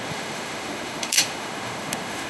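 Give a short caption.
Steel screwdriver tip clicking and scraping against the steel anti-rattle clips on a brake caliper bracket: scattered light ticks.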